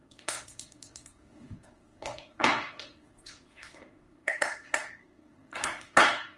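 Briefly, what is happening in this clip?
Kinetic sand crunching and scraping as hands press plastic sand molds into it and lift them out of a plastic tray: a run of short, irregular crunches.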